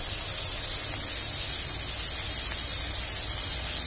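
Diced radish, onions and tomatoes frying in hot oil in a pan, giving a steady sizzling hiss.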